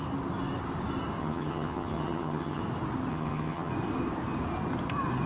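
Insect stridulation: a steady, very high-pitched buzz that starts suddenly a moment in and cuts off abruptly at the end.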